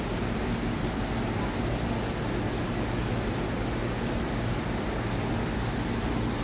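Steady, unchanging rushing noise with a low hum underneath.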